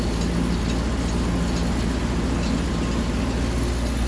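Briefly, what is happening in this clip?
1955 Ferguson TO35 tractor's four-cylinder gasoline engine running steadily.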